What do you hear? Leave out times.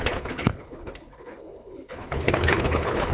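Pigeons cooing in a loft.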